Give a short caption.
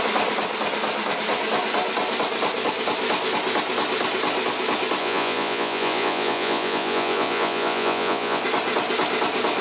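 Kromhout 2H3 marine diesel engine running steadily, with a rapid, even mechanical clatter.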